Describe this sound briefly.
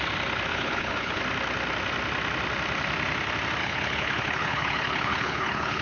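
New Holland 480 tractor's diesel engine running steadily under load, driving a wheat thresher through its PTO shaft, with the thresher's drum and belts running alongside in one loud, continuous mechanical din.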